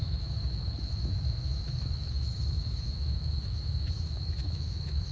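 Steady high-pitched insect drone holding one unbroken pitch, over a low rumble.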